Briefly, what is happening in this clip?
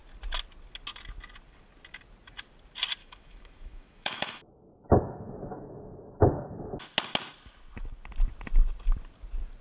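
Rifle fire.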